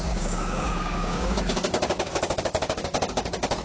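A drifting car's engine and spinning rear tyres: a steady loud rumble that turns, about two seconds in, into a rapid, even staccato of about a dozen pulses a second.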